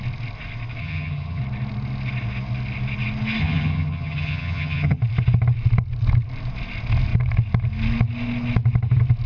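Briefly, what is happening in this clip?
Off-road vehicle engine running while driving on a sand track, its pitch rising, holding and dropping several times with the throttle over a steady low rumble.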